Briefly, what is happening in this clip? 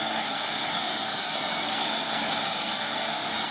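Claas Lexion combine harvester running steadily under load while harvesting and unloading grain through its auger, with the tractor pulling the grain trailer running alongside. A continuous loud drone.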